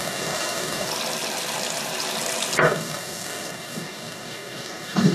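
Bathroom sink faucet running, a steady hiss of water into the basin as a small child rubs his hands under the stream. A single brief, sharp sound about two and a half seconds in is the loudest moment.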